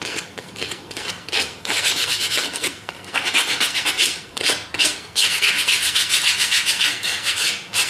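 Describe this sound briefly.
100-grit sandpaper rubbed by hand along a wooden knife handle in quick back-and-forth scraping strokes, with a couple of short pauses. It is coarse sanding to take off machining marks and round the handle's edges.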